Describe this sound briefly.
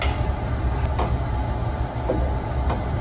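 A wooden spoon stirring a creamy sauce in a metal pan, knocking lightly and irregularly against the pan about a dozen times, over a steady low hum.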